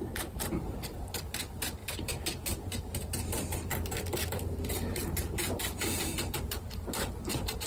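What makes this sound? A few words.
model gravel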